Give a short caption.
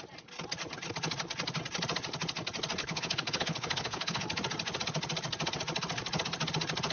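Antique treadle sewing machine stitching fast and continuously, its needle running up and down through the hoop-stretched fabric in free-motion embroidery.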